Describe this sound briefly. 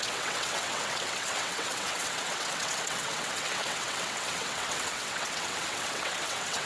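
Rain falling steadily onto puddled ground: an even hiss of rain, flecked with the small ticks and splashes of individual drops hitting the water.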